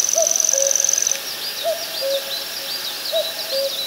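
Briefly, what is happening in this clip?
Birds calling in a reedy meadow.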